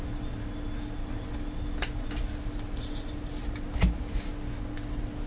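Baseball trading cards being flipped through one by one in the hands, the card stock sliding and rustling, with three soft clicks about two seconds apart. A faint steady hum runs underneath.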